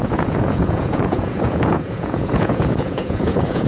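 Wind buffeting a microphone held out of a carriage window, over the running noise of a train hauled by the steam locomotive SR West Country Class 34027 Taw Valley.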